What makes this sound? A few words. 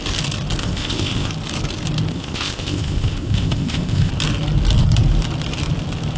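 rain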